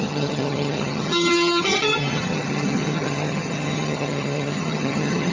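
A Scania coach's diesel engine running steadily as the bus pulls away, with two short, loud horn toots about a second in.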